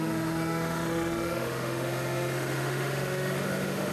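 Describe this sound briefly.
Race car engine running on a chassis dynamometer.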